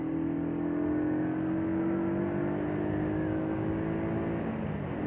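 Shineray Jet 50cc scooter's small engine running under way, its pitch climbing slowly. About five seconds in it eases off briefly, then picks up again.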